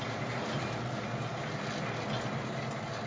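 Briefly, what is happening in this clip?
Motorised sheet rolling machine running steadily, its rollers turning a metal sheet into a cylinder.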